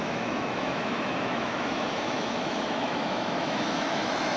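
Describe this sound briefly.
Approaching road traffic, a trolleybus and a car.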